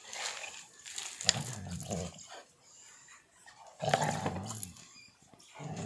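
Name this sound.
dog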